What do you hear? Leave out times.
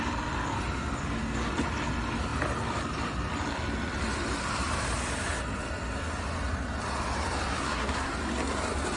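Eufy G30 robot vacuum running across a tile floor, its suction fan and brushes giving a steady whirring hum.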